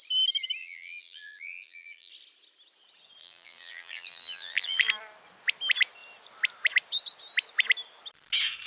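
Birds chirping and twittering in a quick, varied run of high whistled notes, with sharp clipped chirps in the middle. Near the end this gives way to a harsh, rasping bird call.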